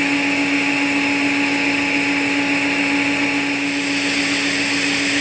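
TIG welding arc burning on a titanium pipe root joint: a steady buzzing hum with a high hiss.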